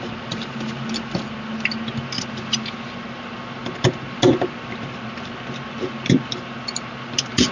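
Small screwdriver clicks and taps as tiny screws are worked out of a tablet's internal frame: light scattered ticks with four sharper clicks from about halfway on, over a faint steady hum.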